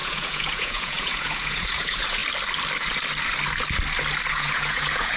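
Small mountain stream trickling over rocks, a steady water sound. A single low thump about three and a half seconds in.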